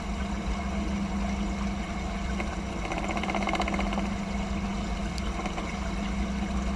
nearby Milloja
Fresh ground water enters the oil shale mine and becomes polluted. Every year 25000m3 gets pumped out here, flowing into Milloja sediment lake nearby. Recorded with contact microphones from a pipe sticking out of the ground under the actual water pipes.